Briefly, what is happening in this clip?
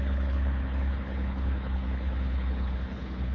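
An engine droning.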